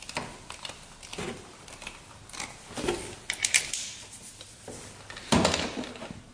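Small metallic clicks and rattles as a compression tester's hose fitting is threaded by hand into an ATV engine's spark plug hole, with a louder clatter about five and a half seconds in as the gauge is handled against the bodywork.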